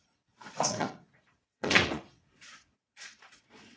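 Handling noise of a coiled rubber power cord being lifted and moved on a hard surface: two loud clunks about one and two seconds in, then lighter knocks and rustles.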